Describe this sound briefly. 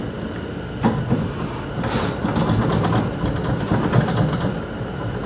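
Fillet knife working around the bony head of a walleye to cut out the cheek meat.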